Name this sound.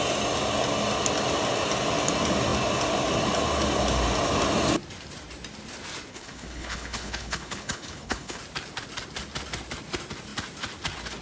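paper towel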